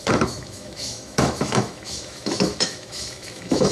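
A spoon knocking and scraping against a frying pan as butter is pushed around: about six sharp clanks, irregularly spaced, over the faint sizzle of butter melting in hot oil.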